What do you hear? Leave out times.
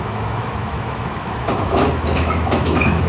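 Rope running through the pulleys of a home-built canoe hoist as the canoe is hauled up.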